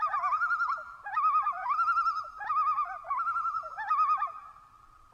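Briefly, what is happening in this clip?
Common loon calling.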